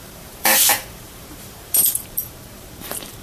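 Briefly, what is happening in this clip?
A red rubber fish squeak toy squeaking in short, irregular bursts as a Pembroke Welsh Corgi bites and paws it, with lighter clicks between the squeaks.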